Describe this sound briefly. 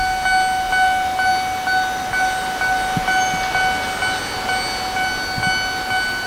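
A steady high-pitched tone with a stack of overtones, held without a break, over a low rumble.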